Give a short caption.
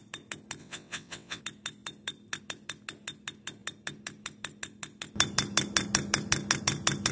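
Hand hammer striking a flattened nail blade on the anvil face of a steel bench vise.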